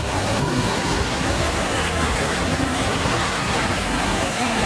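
Steady rush of wind on the microphone over the noise of city street traffic.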